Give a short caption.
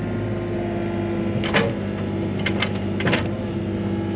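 Excavator's diesel engine running steadily, heard from inside the cab while the machine digs and loads soil.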